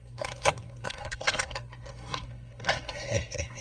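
Sharp clicks and scrapes of a die-cast Toyota Land Cruiser toy car being handled and rolled onto a gritty, gravel-textured base, with a few soft thumps as it is set down near the end. A steady low hum runs underneath.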